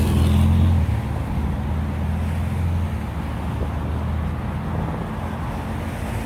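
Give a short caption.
Steady road traffic noise, with a heavy vehicle's engine passing close.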